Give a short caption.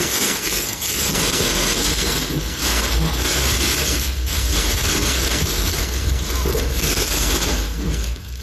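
Crinkly rustling.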